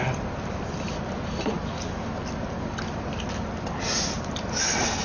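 Noodles being slurped from a bowl held to the mouth, with two loud, hissy slurps near the end and a short click before them.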